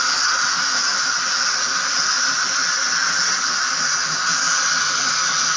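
Several Galt Robo Modeling wind-up walking mechanisms, under modelling-clay figures, whirring together: a steady, even buzzing hiss with no separate clicks.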